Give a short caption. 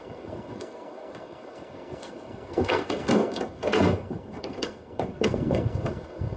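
Plastic knocks and clatter from hands handling the open front panel and filter of a split air-conditioner indoor unit.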